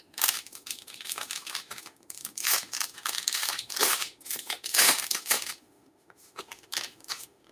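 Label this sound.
card packaging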